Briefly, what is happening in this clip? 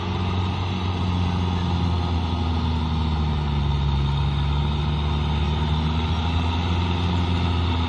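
Kubota tractor's diesel engine running steadily while tilling a flooded, muddy field.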